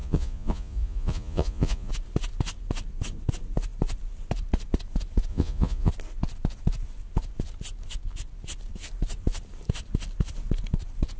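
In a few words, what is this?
makeup puff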